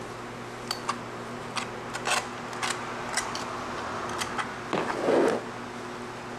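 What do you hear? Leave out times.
Scattered clicks, taps and short scrapes of kitchen utensils and tools being handled while waffles are made, over a steady hum.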